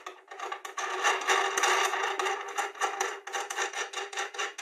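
A steel nut being spun by hand along a threaded rod, the metal threads rasping in quick, uneven strokes with a faint squeal. This is the adjustment of the motor mount's belt tensioner.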